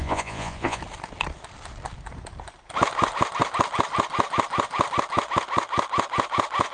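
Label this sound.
airsoft gun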